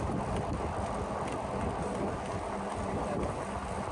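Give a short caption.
Wind noise on the microphone and fat e-bike tyres rolling on pavement while riding, with a faint steady hum underneath.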